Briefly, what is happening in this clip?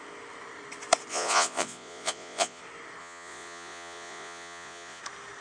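A landed peacock bass flopping on grass.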